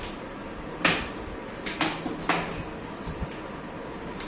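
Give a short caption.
A handful of sharp knocks and clicks close to the microphone over a steady hiss.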